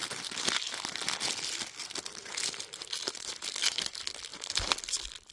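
Packaging rustling and crackling as it is handled and torn open to free a dog brush. The sound dies down near the end.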